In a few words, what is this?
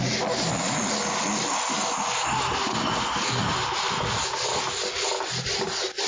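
rubbing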